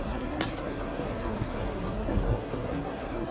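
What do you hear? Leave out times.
Fast, shallow river water rushing steadily over stones in a riffle.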